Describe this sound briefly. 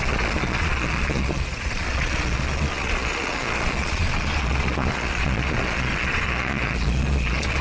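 Wind rushing over the microphone and mountain-bike tyres rolling over a loose gravel trail.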